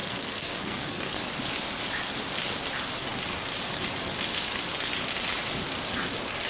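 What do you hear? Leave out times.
Steady rain falling in a thunderstorm: an even hiss with many small drop ticks.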